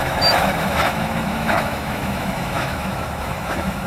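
UDI RC Venom remote-control speedboats running faintly far out on the water, their small electric motors under an even outdoor hiss.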